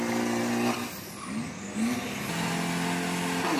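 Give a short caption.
Drag-race pickup truck doing a burnout, its engine held at high revs while the rear tyres spin and smoke.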